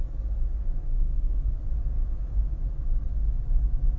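Steady low rumble of road and engine noise inside a moving car's cabin, growing slightly louder.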